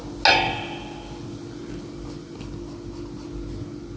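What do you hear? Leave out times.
Graphite pencil strokes scratching faintly on paper.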